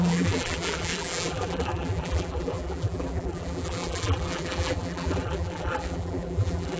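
Paper towel rubbing and rustling inside the BMW 328i's plastic air box housing as debris is wiped out, with a few light taps; faint and intermittent, busiest in the first second or so.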